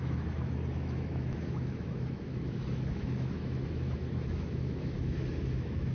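A steady low engine hum with a wash of wind and water noise over it.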